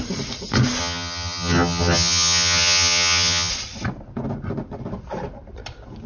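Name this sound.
tyre air leak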